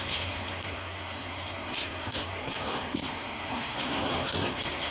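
A sheet of duo-colour kami origami paper being folded and creased by hand: scattered short crackles and rustles, the loudest a sharp crinkle about four and a half seconds in.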